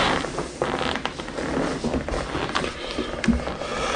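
Clothing rustling and a few small clicks and knocks from a person handling equipment and shifting in a chair close to the microphone.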